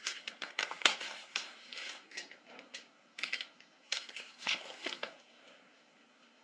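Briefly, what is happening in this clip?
Paper rustling and crinkling in short irregular bursts as folded instruction sheets are handled and their pages turned.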